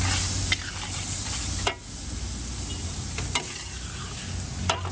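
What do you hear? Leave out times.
Metal spatula scraping and clanking against a blackened wok as noodles, bean sprouts and sauce are stir-fried, with the food sizzling throughout. A steady low hum runs underneath.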